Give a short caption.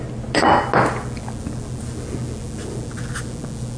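Glass jars clinking as they are handled and set down on a table.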